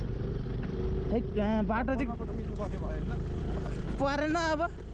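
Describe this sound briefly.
A scooter riding over a rough, stony dirt track: a steady low rumble of the motor and tyres on the stones. A voice cuts in briefly a few times.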